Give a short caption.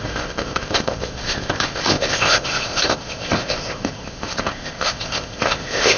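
Cardboard packaging being handled: a printed paperboard SSD retail box opened and an inner cardboard box slid out of it, with irregular rustling, scraping and sharp clicks.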